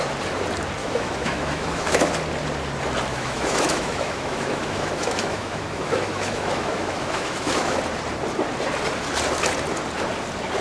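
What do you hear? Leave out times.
Water lapping and splashing in irregular surges, with wind on the microphone, over a low steady engine hum.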